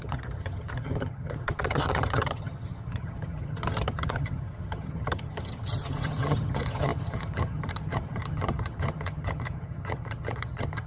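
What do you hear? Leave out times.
Irregular clicking and tapping of hard plastic as the HUD bezel is handled and pressed into the trimmed opening of a C5 Corvette dashboard.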